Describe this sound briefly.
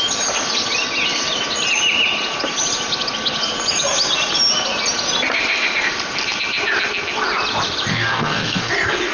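Many songbirds singing and chirping at once in a continuous chorus of quick high calls, over a faint steady hum.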